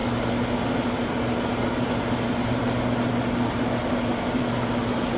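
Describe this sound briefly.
Steady low mechanical hum, like a mains-powered fan or air-conditioning unit.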